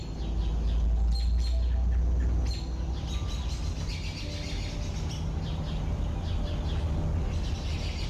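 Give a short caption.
Birds chirping and calling over a steady low rumble.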